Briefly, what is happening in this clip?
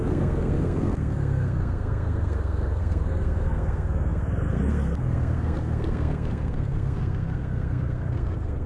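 A road vehicle's engine running, heard from on board under a loud, steady rumble of road noise.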